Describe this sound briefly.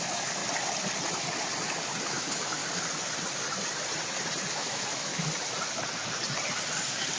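Mountain stream rushing over rocks, a steady rushing of water.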